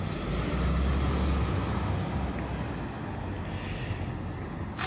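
Single-burner propane camp stove running with a steady low hiss and rumble under a pan of hot frying oil. About five seconds in, a sudden loud sizzle as a piece of breaded fish goes into the oil.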